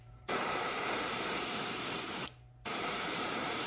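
Airbrush spraying paint as a steady hiss of air. It starts about half a second in, cuts out for a moment about two and a half seconds in, then resumes.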